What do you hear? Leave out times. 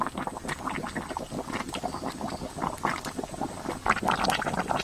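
Boiled eggs being peeled and eaten by hand, with small cracks and clicks throughout.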